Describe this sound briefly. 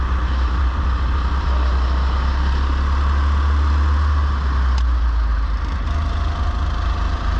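Go-kart engine running continuously with a deep, steady hum, heard from onboard the kart as it is driven around the circuit.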